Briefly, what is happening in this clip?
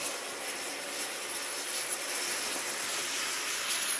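C-130 Hercules four-engine turboprop taxiing close by: a steady propeller drone with a high turbine whine whose pitch slowly shifts as the aircraft moves.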